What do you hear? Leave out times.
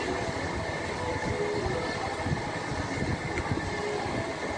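Steady background din of a busy restaurant.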